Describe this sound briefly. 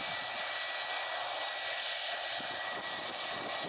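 Boeing 757 freighter's jet engines running at low power as it taxis.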